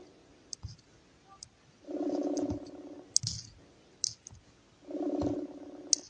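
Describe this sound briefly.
Telephone call ringing tone.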